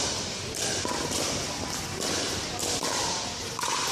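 Pickleball rally: paddles striking the hollow plastic ball, a run of about six sharp pops roughly every half second to second, each echoing in a large indoor hall.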